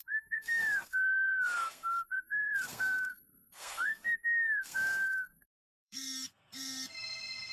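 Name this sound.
whistling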